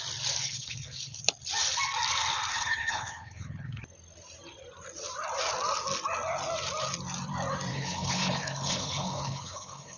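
Roosters crowing: one crow about two seconds in, then a longer stretch of crowing through the second half.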